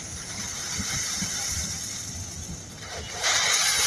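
Container freight train rolling past on the rails as its last wagons and brake van go by: a steady rumble with faint low knocks from the wheels. A louder hiss comes in about three and a half seconds in.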